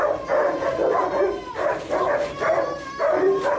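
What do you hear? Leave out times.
Several kenneled guard dogs barking at once in a continuous, overlapping din, with high whines and yips mixed in.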